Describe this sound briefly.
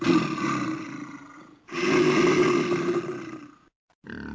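Tiger roaring: two long, loud roars.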